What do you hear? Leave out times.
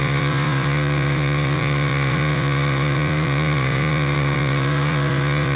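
RC Cub model airplane's motor and propeller running at a steady, unchanging throttle in flight, heard loud and close from inside the model's cabin.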